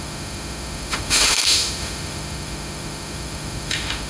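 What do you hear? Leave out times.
Steel cleaning rod of an SKS rifle scraping and clicking against the rifle's metal as it is worked into place under the barrel.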